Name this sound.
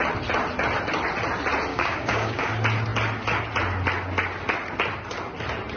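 applause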